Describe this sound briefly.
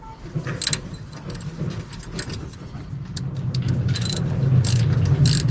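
Ratchet wrench clicking in quick, irregular runs as it turns the lower mounting bolt of a rear shock absorber.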